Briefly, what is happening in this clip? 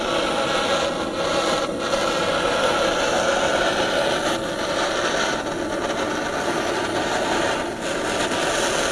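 Handheld gas torch burning with a steady hiss. Its flame is held on the metal of a motorcycle rear-wheel cush drive hub, warming it so the hub expands around the oil seal.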